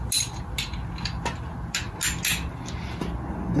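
Ratchet wrench with an extension and spark-plug socket clicking and clinking as it is handled and fitted to a spark plug: about eight sharp metallic clicks at uneven intervals, the loudest about a third of a second in.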